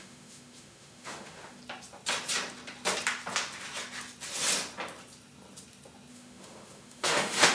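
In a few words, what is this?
paper bag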